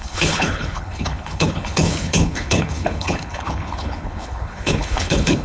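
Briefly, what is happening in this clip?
A laika dog eating cottage cheese from a stainless steel bowl.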